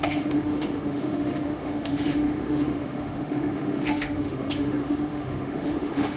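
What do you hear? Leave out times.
Kitchen handling sounds: scattered light clinks and knocks of dishes and utensils over a steady low hum.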